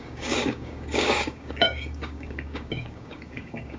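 A person slurping spaghetti twice, about half a second and a second in, then a metal fork clicking a couple of times against the plate.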